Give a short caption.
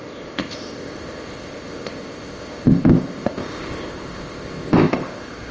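Light knocks and clinks of a metal ladle against the batter bowls and tin while scooping and pouring batter.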